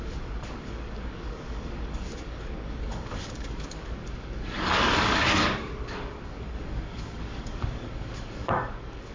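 Oven door and rack being pulled open, a rushing, scraping burst of metal on metal about four and a half to five and a half seconds in, then a single sharp knock near the end as a glass baking dish is set down on a wooden board, over a steady low hum.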